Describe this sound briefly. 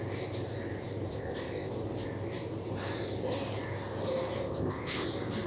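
A pen or pencil tip scratching on paper while shading in a shape, in quick repeated strokes, faint, over a low steady hum.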